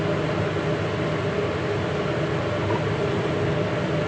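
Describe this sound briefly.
Kitchen knife chopping green beans on a cutting board.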